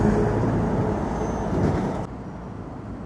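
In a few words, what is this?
engine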